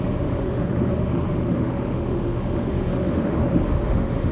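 Steady wind and water noise on a small open boat on the water, with wind buffeting the microphone and a faint steady hum running underneath.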